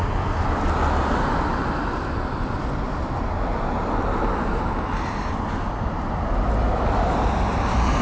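Sport motorcycle ridden at road speed: steady, loud wind rush and rumble on the helmet camera's microphone over the engine running.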